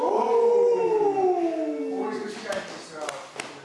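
A long drawn-out howl-like vocal cry, sliding slowly down in pitch for about two seconds, followed by shorter voice sounds and a few sharp smacks.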